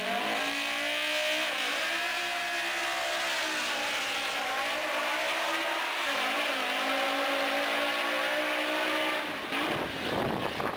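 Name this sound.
race car engine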